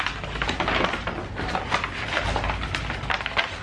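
Brown kraft paper wrapping being torn open and crumpled by hand: a continuous, dense crackling and rustling with many sharp crinkles.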